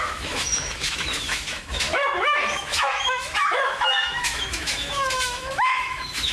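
Dogs whining and yelping, with a run of short cries that rise and fall in pitch, coming thick and fast from about two seconds in.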